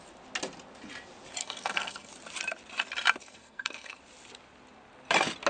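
Broken clay tile shards clinking and scraping as they are picked out of fire rubble and loaded into a wheelbarrow: a run of separate clatters, the loudest a little after five seconds in as the pieces land in the barrow.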